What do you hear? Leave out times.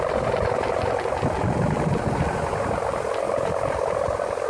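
Sendaren, the hummer bow strung on a large ram-raman kite, droning steadily in the wind with a loud, engine-like hum.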